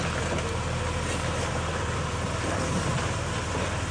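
Jeep Wrangler engine running low and steady as it crawls over rocks, with a few faint clicks.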